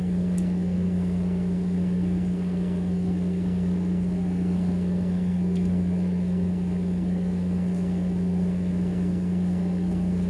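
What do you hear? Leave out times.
A fishing boat's engine running steadily: a loud, even, low hum that neither rises nor falls, with a few faint ticks on top.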